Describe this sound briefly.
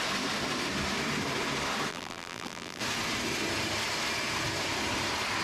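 Lionel Standard Gauge 318 tinplate locomotive pulling its passenger cars around the metal track: a loud, steady running noise of motor, gears and wheels on the rails.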